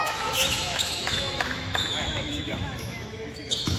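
A basketball bouncing on a hardwood gym floor, a few irregular thuds, amid background voices in a large gymnasium.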